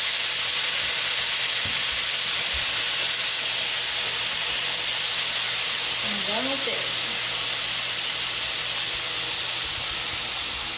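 Raw chicken strips sizzling steadily as they fry in butter in a hot skillet.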